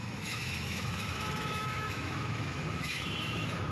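Steady low rumble with a hiss over it, holding an even level with no clear separate event.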